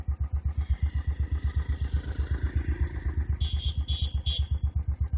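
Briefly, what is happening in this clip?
A motorcycle engine idles with a steady rapid pulse throughout.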